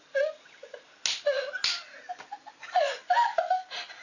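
Two girls laughing in short fits, with two sharp slaps about half a second apart near the middle.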